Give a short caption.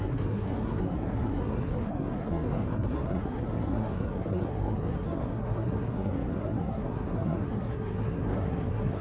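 Wind blasting across a microphone mounted on the outside of a pickup truck at highway speed, with tyre and road noise underneath, loud and steady.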